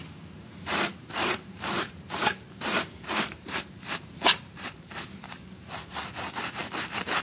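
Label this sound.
scrub brush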